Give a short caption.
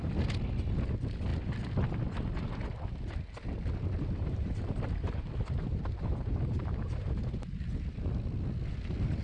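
Wind buffeting the microphone, a loud low rumble, with scattered sharp clicks and rattles.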